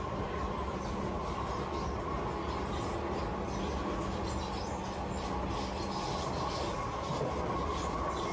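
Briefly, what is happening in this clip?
Kawasaki C151 metro train running at speed, heard from inside the carriage: steady rumble of wheels on rail with a constant hum and a thin whine.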